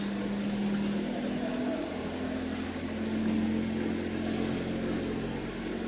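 A steady low mechanical hum, its pitch shifting a little a few times, over a faint even background noise.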